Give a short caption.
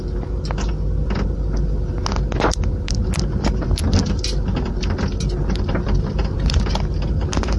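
Car cabin noise while driving over a bumpy sandy dirt track: a steady low rumble of engine and tyres, with frequent clicks, knocks and rattles as the car jolts over the ruts.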